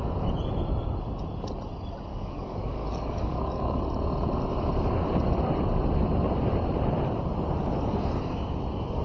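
Steady low rumble of wind on the microphone and road noise from a vehicle driving along a paved street.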